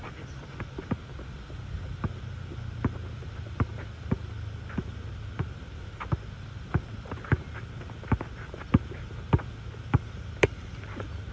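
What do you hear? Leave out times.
Basketball dribbled on an outdoor asphalt court.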